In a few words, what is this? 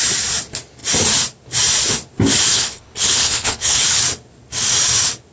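hairbrush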